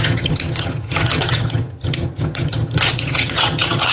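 Foil wrapper of a Pokémon booster pack being torn open and crinkled as the cards are slid out: an irregular crackling with many small sharp crinkles, busiest near the end.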